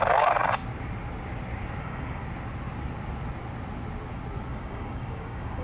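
A brief burst of radio static at the start, then the low, steady rumble of a twin-turbine AS 365 N3 Dauphin helicopter flying away. Faint short chirps come in near the end.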